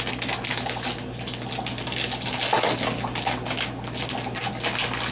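Plastic snack packet crinkling and crackling as it is handled and opened, in a quick run of small clicks, with a louder crackle about two and a half seconds in.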